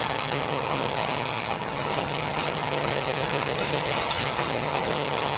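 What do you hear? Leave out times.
JR Freight EF210 electric locomotive and its container flat wagons passing close by in a steady loud rumble.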